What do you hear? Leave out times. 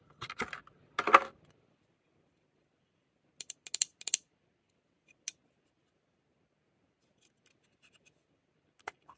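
Lip balm packaging being handled and opened by hand: scattered sharp clicks and crinkling rustles.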